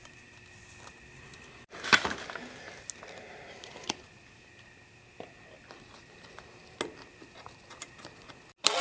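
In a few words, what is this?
cordless driver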